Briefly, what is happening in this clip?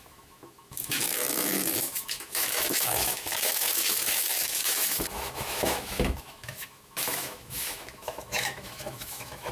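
A cardboard product box and its packaging being handled and opened: irregular rustling, scraping and tearing, with sharp clicks and knocks.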